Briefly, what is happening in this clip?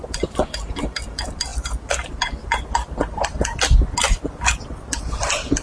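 A person chewing and biting a mouthful of rice with stir-fried soybeans: a dense run of quick, crisp clicks and crunches, with wooden chopsticks scraping and tapping a ceramic bowl as the food is pushed into the mouth.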